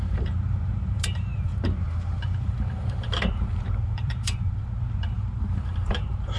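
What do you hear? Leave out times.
Large 3/4-inch drive click-type torque wrench ratcheting in irregular clicks as it is worked on the pitman arm bolt. The bolt is being pulled toward its torque setting, which the wrench has not yet reached. A steady low hum runs underneath.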